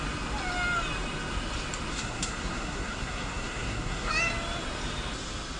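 A cat giving two faint short meow-like calls, one about half a second in and one near the end, while it watches a moth overhead.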